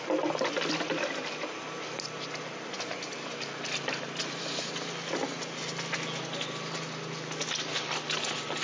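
Outdoor ambience: a steady high insect drone with scattered light clicks and rustles.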